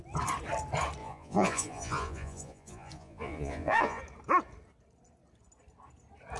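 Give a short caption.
Dogs barking in rough play, about nine short sharp barks in all. A couple of single barks come first.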